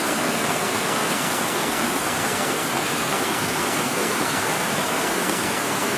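Steady rush of a stream running over rocks.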